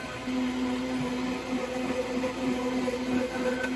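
Vitamix blender motor running steadily at speed, blending egg whites, lemon juice and oil into an aioli emulsion.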